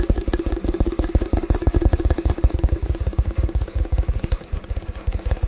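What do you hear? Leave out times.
Fingertips tapping rapidly on a white plastic tub held close to the microphone: a dense, continuous run of soft taps that starts suddenly, over a steady sound of rain.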